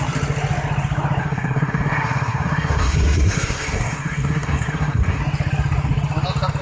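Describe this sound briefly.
Motorcycle and road traffic noise heard from a moving vehicle, a steady low rumble throughout.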